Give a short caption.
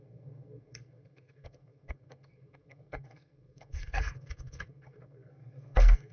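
Hands handling plastic stationery packaging: scattered light clicks and short rustles of plastic.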